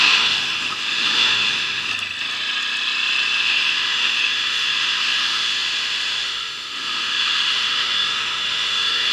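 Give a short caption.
ATV engine running and revving through snow, its pitch rising and falling as the throttle changes.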